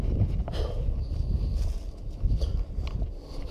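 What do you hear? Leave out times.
Footsteps crunching through dry leaf litter, twigs and grass, with irregular crackles and scrapes of brush.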